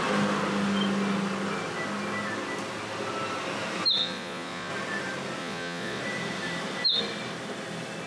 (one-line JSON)
{"title": "106台灣台北市大安區通化街171巷9-1號 - Chang-Ru Yang playing iPad2", "date": "2012-10-21 00:16:00", "description": "Chang-Ru Yang was playing app game on iPad2", "latitude": "25.03", "longitude": "121.55", "altitude": "17", "timezone": "Asia/Taipei"}